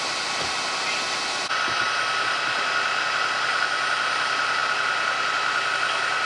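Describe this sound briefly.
Steady drone of idling emergency vehicles, a fire engine among them, with a high steady whine running through it. The level and tone jump abruptly a few times.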